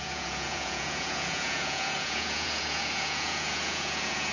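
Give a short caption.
Rice combine harvester's engine and drive running hard as the loaded machine climbs a muddy bank.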